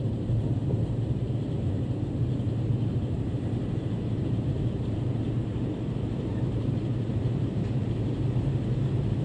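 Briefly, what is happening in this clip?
KiHa 40 diesel railcar running, heard from inside the passenger car: a steady low engine hum with rail and running noise.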